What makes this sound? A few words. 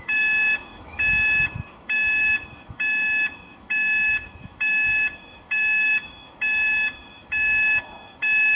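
level crossing alarm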